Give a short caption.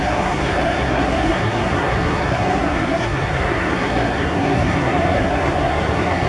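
A steady mechanical hum holding two even tones over a constant low rumble.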